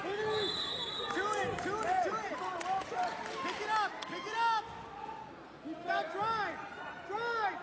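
Several voices shouting over one another from the crowd and corners of a wrestling match, short rising-and-falling calls that come and go throughout.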